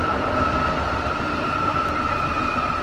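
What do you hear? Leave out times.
A local passenger train passing at a distance: a steady rumble with a high whine that slowly falls in pitch.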